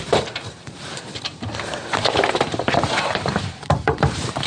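Footsteps creeping on stairs and a hard floor: irregular soft thuds and sharp taps, the loudest about a third of a second in and again near four seconds.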